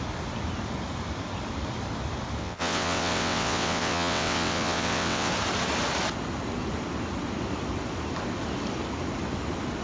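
River water rushing over shallow stony riffles, a steady hiss. About two and a half seconds in it jumps suddenly to a louder, brighter rush of white water churning below a concrete weir, then drops back to the quieter flow about three and a half seconds later.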